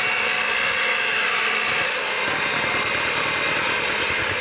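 Electric hand mixer running steadily, its beaters churning through creamed butter and sugar as the flour and cocoa mixture is gradually blended in. The hum dips slightly about two seconds in.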